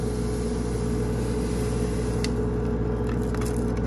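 Powdered electrolyte drink mix pouring from a torn stick packet into a plastic water bottle: a faint steady hiss over a steady low hum, with one light tick about halfway through.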